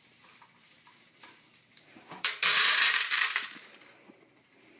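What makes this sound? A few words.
popcorn kernels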